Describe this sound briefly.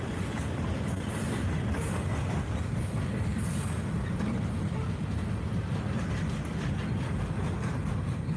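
Freight cars of a passing freight train rolling by: a steady low rumble with brief high-pitched squeals from the wheels now and then.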